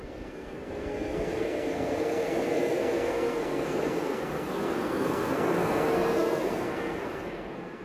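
Motor vehicle engine drone and road noise close at hand, swelling about a second in, holding with the engine note rising and dipping twice, then fading near the end.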